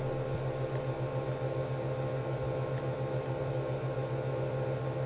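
Steady low electrical hum with a faint hiss: background noise of the recording, with no other clear event.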